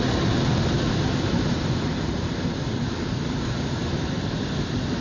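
Hot air balloon's propane burner firing in one long, unbroken burn, a loud steady rush of flame.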